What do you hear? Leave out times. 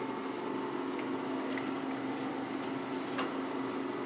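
Daub Slim vacuum dough divider running: a steady hum from its built-in vacuum pump.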